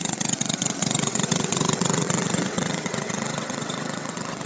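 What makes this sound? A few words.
miniature train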